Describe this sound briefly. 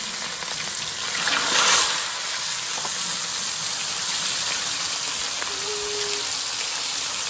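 Cobia steaks frying in hot oil in a wok: a steady sizzle with scattered crackles and pops.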